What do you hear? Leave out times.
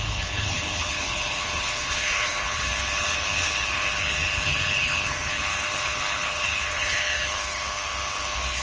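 Corded electric hair clippers buzzing steadily as they cut short hair around the ear and nape over a comb. The tone shifts a little now and then as the blades take the hair.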